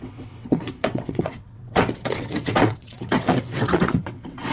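Small metal hardware and hand tools clinking and clicking as bolts and lock nuts are fastened by hand. The clicks come thick and fast in the second half.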